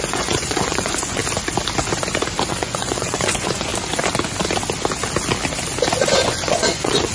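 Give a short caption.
Vegetables sizzling in a frying pan over a wood campfire, with the fire crackling and a steady patter of rain.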